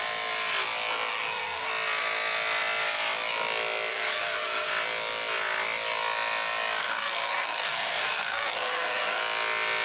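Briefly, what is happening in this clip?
Corded electric dog-grooming clipper running steadily as it shaves a small dog's coat.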